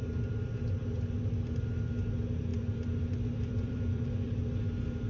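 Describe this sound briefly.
Boeing 747-400 simulator's reproduced engine and runway noise during the takeoff roll at takeoff thrust: a steady low rumble with no bangs.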